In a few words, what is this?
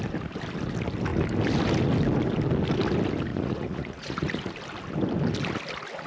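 wind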